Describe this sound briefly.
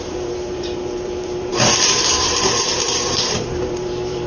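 Electric arc welding on a 2.5-inch steel pipe.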